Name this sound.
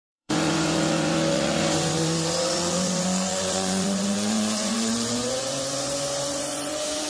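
car engine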